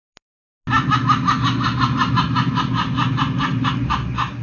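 About a second of dead silence, then a rapid, even run of laughter, about five or six short bursts a second, over a steady low hum.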